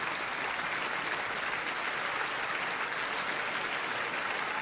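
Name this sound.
applause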